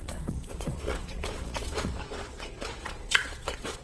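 Close-miked chewing and biting of crispy homemade fried chicken, with small crackles of the crust throughout and a sharper crackle a little over three seconds in.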